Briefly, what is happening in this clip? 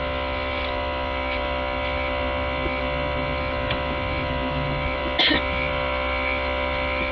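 Milking machine running with a steady motor hum while its teat cups milk a Nigerian Dwarf goat. A few sharp knocks stand out over it.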